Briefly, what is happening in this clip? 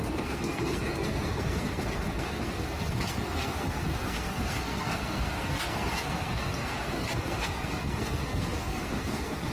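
Passenger train's stainless-steel cars rolling past at close range: a steady rumble of wheels on rail with scattered sharp clicks.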